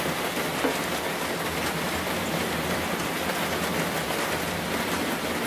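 A steady rain-like hiss with faint scattered ticks, and one sharper click about half a second in.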